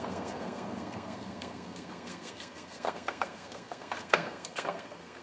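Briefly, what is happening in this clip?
Small needle file rubbing faintly against a die-cast metal Dinky toy autogiro.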